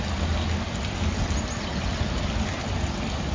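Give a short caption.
Steady trickling and gurgling of a small creek's water, over a low steady rumble.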